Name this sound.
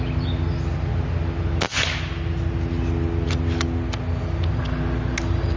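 air rifle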